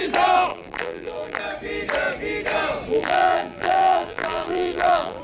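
A crowd of men chanting a slogan in unison in a steady rhythm, with hand claps between the shouted phrases.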